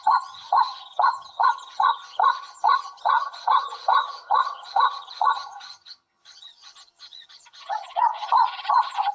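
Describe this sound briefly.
White-breasted waterhen calling.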